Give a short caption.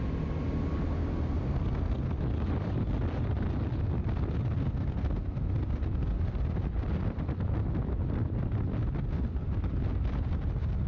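Rental kart engine running hard at racing speed, heard from the driver's seat with wind buffeting the microphone.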